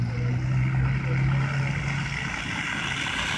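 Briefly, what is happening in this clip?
Traffic on a slushy, snow-covered street.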